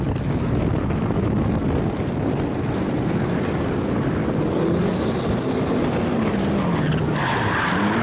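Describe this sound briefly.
Mitsubishi Lancer Evo V rally car's turbocharged four-cylinder engine revving hard at full throttle, its pitch climbing and dropping back again and again through gear changes and corners. Tyres skid and squeal as the car slides through the turns.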